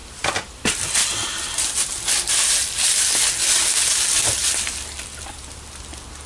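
Packaging rustling and crinkling as an item is unwrapped by hand, with a couple of light knocks in the first second; the rustling dies away after about five seconds.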